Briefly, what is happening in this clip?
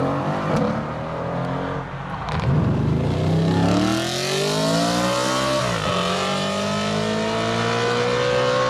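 Performance car engine accelerating hard.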